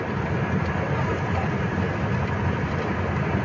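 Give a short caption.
Old Tata bus's diesel engine running steadily at highway speed.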